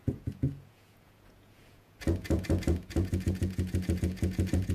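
Stiff brush jabbed repeatedly onto a metal number plate, stippling on glue and rust: a few separate taps at first, a short pause, then a quick even run of taps, about eight a second, for nearly three seconds.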